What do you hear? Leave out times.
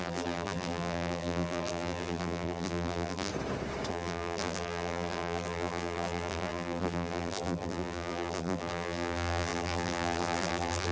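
Land Rover Defender 90's 300Tdi diesel engine running under way, heard from inside the cab, with tyre noise on a rough dirt track and frequent short rattles and knocks from the body over bumps.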